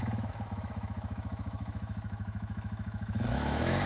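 Yamaha TW200's single-cylinder four-stroke engine chugging at low revs, then revving up and getting louder a little over three seconds in as the bike is pushed through the brush.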